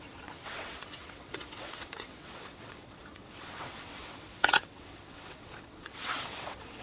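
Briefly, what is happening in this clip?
Small metal camp-cooking gear being handled.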